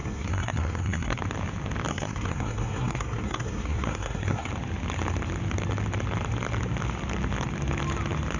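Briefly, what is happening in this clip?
Steady rain falling on a wet path and grass, an even hiss thick with the patter of individual drops.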